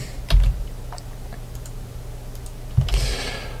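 A few scattered clicks and taps of a computer mouse and keyboard, with a short soft rustle about three seconds in.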